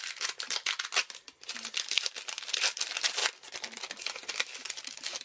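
Plastic-foil wrapper of a 2020 Topps Gypsy Queen baseball card pack crinkling and tearing as it is ripped open, loudest over the first three seconds or so, then lighter rustling as the torn wrapper is peeled back off the cards.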